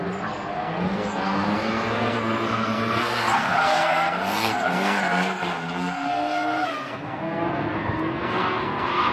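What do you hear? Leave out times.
Drift cars' engines revving hard, their pitch rising and falling again and again, over a steady screech of tyres sliding.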